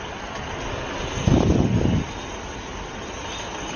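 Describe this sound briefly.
Steam locomotive moving slowly away over the station track.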